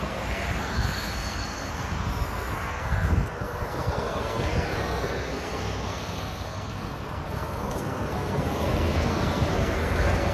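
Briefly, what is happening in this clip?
Road traffic: several cars pass one after another, each swelling and fading as it goes by, over a low steady engine rumble from a garbage truck working further down the road.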